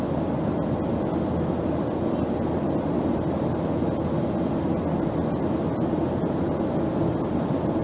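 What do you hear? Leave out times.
Steady airplane noise: an even rushing drone with a low steady hum in it.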